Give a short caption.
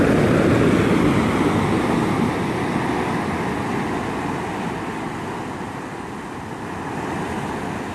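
Ocean surf breaking and washing up a sandy beach, coming in slow surges.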